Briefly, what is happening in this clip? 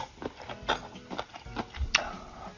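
Close-miked eating sounds of someone eating ramen noodles: faint chewing and small mouth clicks.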